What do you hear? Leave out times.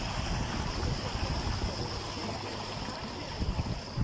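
A small boat under way across floodwater: a steady motor and water noise, with wind on the microphone.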